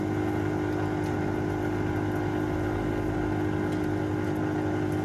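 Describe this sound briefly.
Bandit Intimidator 12XP wood chipper with its 120 hp Cat diesel engine running, a loud steady drone, as pine brush is fed into it and chipped.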